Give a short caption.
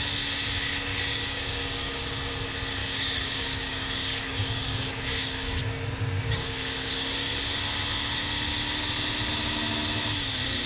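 Honda TRX400EX quad's single-cylinder four-stroke engine running at a steady cruising speed, heard from a helmet-mounted camera with wind rushing over the microphone.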